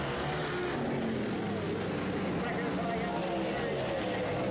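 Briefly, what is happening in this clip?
Several dirt late model race cars running hard around a dirt oval, their V8 engines rising and falling in pitch as they power through the turns and pass by.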